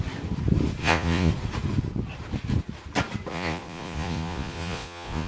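Uneven low rumbling of wind on the microphone, with a few sharp cracks about one and three seconds in.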